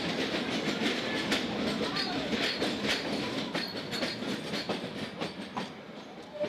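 Metre-gauge passenger train running, heard from an open coach doorway: wheels clattering over the rail joints, loud inside a tunnel, then dropping in level as the coach comes out into the open about five or five and a half seconds in.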